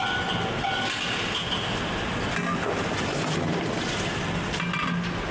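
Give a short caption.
Metal scoop scraping and clinking through a pile of freshly made caramel popcorn on a perforated stainless-steel tray.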